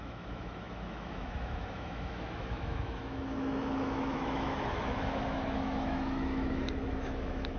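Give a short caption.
Jeep Wranglers driving slowly off-road over soft sand, engines running at low speed.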